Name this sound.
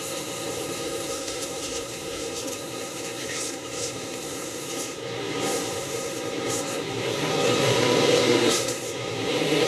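air compressor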